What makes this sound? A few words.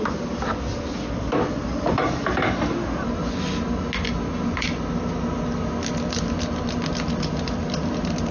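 baking tray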